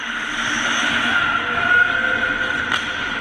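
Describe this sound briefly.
Ice hockey play in an indoor rink: a steady, fairly loud rumble of skates on ice and arena noise.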